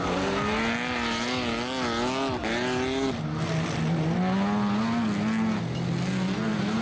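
Several stripped-down racing combine harvesters running hard on a dirt track, their engines revving up and down about once a second as they bounce over the bumps. About three and a half seconds in, a lower, steadier engine note comes in as a machine passes close.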